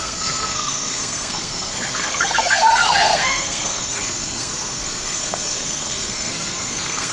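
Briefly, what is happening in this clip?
Forest ambience of several songbirds calling: rapid trills and short whistled glides, over a high chirp repeated at an even pace throughout.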